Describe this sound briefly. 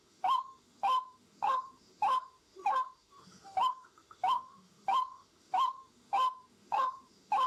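White-breasted waterhen calling.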